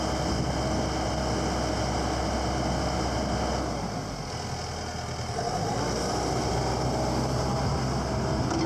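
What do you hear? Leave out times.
Komatsu PC78 excavator's diesel engine running steadily with the hydraulics working as the boom and arm move.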